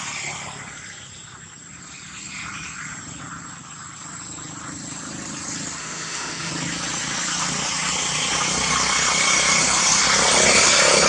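A motor engine droning, growing steadily louder over several seconds and cutting off abruptly near the end.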